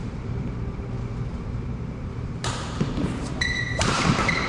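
Badminton play on an indoor court: from about two and a half seconds in, sharp racket-on-shuttlecock strikes, shoes scuffing and a brief high squeak of a sole on the court mat, over a steady low hum.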